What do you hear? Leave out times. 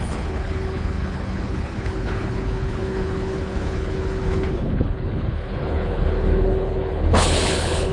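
Articulated city bus idling with a steady low engine hum and a held whining tone.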